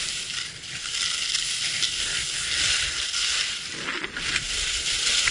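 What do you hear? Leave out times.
Skis scraping and carving on hard-packed snow on a downhill run, a hiss that swells and fades with each turn.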